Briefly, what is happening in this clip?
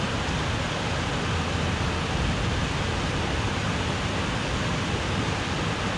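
Steady, even rushing of flowing river water, unchanging throughout.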